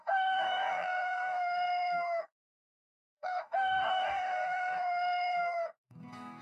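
Rooster crowing twice, the same long crow repeated: each opens with a short note, then holds one long call that drops away at its end.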